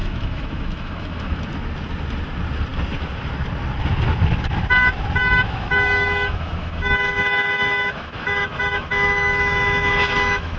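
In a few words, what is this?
car horn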